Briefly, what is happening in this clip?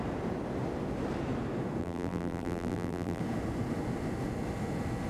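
New York City subway trains running through the underground station: a loud, steady rumble of steel wheels on rail.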